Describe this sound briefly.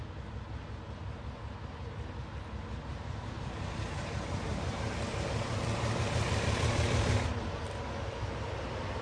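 Diesel locomotives, a 44 class in front and a 42 class behind, hauling a passenger train slowly past.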